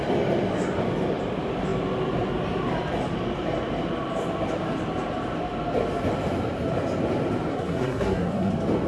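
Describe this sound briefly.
Metro train running, heard inside the passenger car: a continuous rumble and running noise of wheels and motors.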